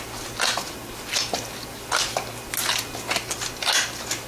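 Soft, oily bread dough, freshly mixed and still shaggy, kneaded by a gloved hand on a wooden board: a short squishy, sticky sound with each push and fold, about seven or eight strokes, roughly one every three quarters of a second.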